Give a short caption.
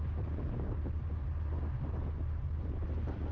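Wind buffeting the microphone outdoors: a steady low rumble with gusty rushes on top.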